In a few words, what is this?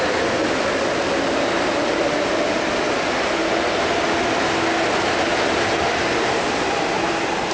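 train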